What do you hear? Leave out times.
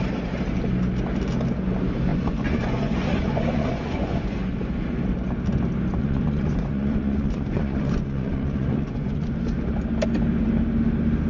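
4x4 engine running at low, steady revs as the vehicle crawls over a rough, stony, puddled track, with scattered rattles and clicks from the bodywork and suspension jolting over the stones.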